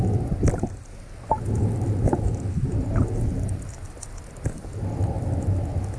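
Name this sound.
underwater snorkeling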